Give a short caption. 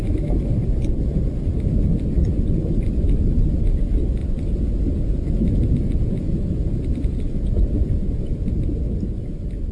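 Muffled underwater rumble of moving water, heard through a GoPro's waterproof housing in a tiger's pool.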